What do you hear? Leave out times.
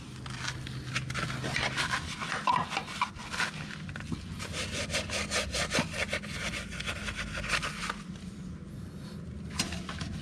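A stiff brush scrubbing the soapy, wet cast-metal CVT cover of a Yamaha NMAX scooter: quick back-and-forth scrubbing strokes in runs, with a few sharp knocks of the brush against the casing.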